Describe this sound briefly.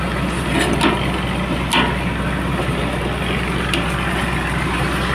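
Hand-pumped hydraulic bottle jack bending a steel plate into a cone: a few scattered metal clicks and knocks.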